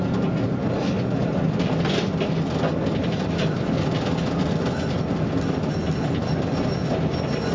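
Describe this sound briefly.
Tatra T3S tram running along its track, heard from inside the driver's cab: a steady low hum of motors and wheels on rail with occasional clicks.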